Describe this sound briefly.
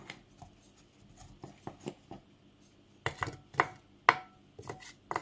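A wooden spoon knocking against dishes as apple slices are spooned into an aluminium cake pan.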